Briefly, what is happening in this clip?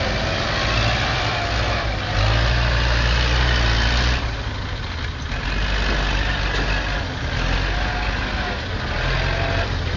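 Diesel engine of a Kubota tractor running and working close by, its note strengthening and easing, over the engine of a six-wheel dump truck tipping its load of soil. Loose dirt slides off the raised bed.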